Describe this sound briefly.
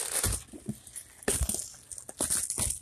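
Clear plastic packaging bag crinkling as it is handled, in irregular bursts with sharp clicks and short pauses.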